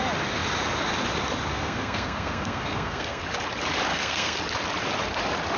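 Sea waves washing against a concrete breakwater, with wind noise on the microphone; it grows a little louder and more crackly in the second half.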